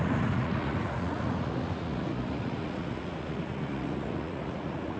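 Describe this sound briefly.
Jet engine noise from an Airbus A330-300's General Electric CF6 turbofans as the airliner rolls for takeoff: a steady broad roar.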